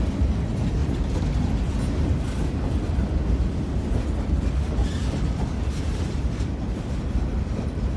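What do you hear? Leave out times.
Freight train's boxcars rolling past at close range: a steady rumble of steel wheels on the rails, with scattered clicks.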